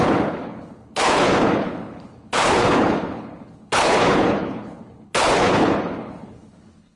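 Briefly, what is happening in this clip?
Handgun shots on an indoor firing range.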